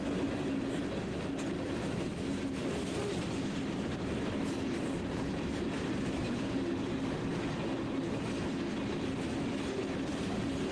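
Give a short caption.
Freight train of covered hopper cars rolling past close by: a loud, steady rolling noise of steel wheels on the rails, with a constant hum underneath.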